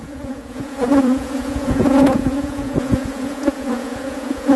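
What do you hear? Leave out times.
Honeybees (Apis mellifera) buzzing in numbers around opened hives: a steady low hum. Frequent short knocks and clicks from hive equipment being handled sound over it.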